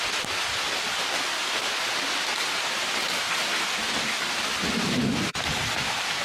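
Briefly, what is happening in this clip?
Steady rain falling.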